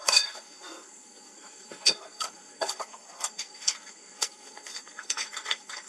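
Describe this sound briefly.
Scattered clicks, clinks and light knocks from a metal hurricane lantern and a plastic bottle handled on a wooden stump table. A steady high insect drone runs underneath.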